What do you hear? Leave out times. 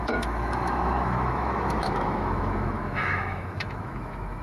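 Irregular metallic clinks and knocks of hand tools, sockets and car parts being handled during work under a car, over a steady low hum.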